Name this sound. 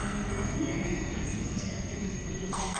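table tennis ball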